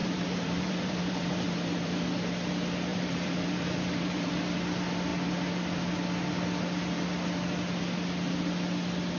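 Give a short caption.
Peanut shelling and grading line running: a steady low machine hum under an even rushing noise from the vibrating grading screens and conveyors.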